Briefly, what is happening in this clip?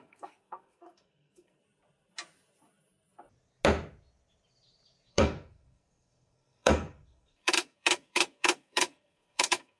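Hand hammer striking a steel chisel into the bent-wood ring of a moon door frame.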